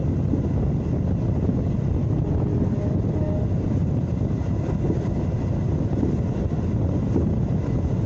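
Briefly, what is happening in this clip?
Passenger train running at speed, heard from an open doorway: a loud, steady rumble of wheels on the rails mixed with the rush of air past the carriage.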